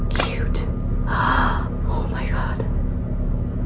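A soft click, then breathy whispered or gasped sounds from a woman's voice.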